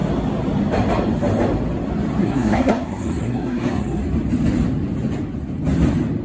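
TTC T1 subway train pulling out of the station and running off into the tunnel, its wheels clacking over the rail joints. The noise drops away sharply near the end as the train leaves.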